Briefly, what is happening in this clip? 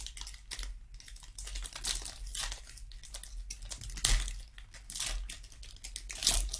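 Foil wrapper of a Topps Tier One baseball card pack being torn open and crinkled by hand: a run of crackles, with several louder rips scattered through.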